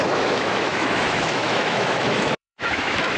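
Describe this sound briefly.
Wind and breaking waves rushing past a small sailboat under way in open ocean, with wind buffeting the microphone. The rush is broken a few times by brief silent gaps where shots are cut together.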